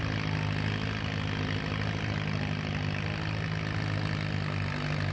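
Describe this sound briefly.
Small vintage farm tractor engine running steadily under load as it pulls a weight-transfer sled at slow, even speed. The engine note holds nearly constant throughout.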